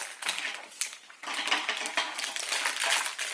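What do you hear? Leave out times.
Clear plastic wrapper crinkling and rustling as it is handled and pulled open.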